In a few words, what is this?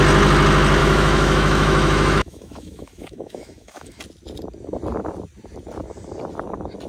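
tractor engine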